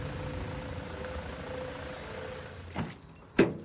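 Ford Transit van running steadily as it pulls up, with a faint steady whine over the engine noise, dying away about three seconds in. Two sharp clunks follow near the end, the second the louder.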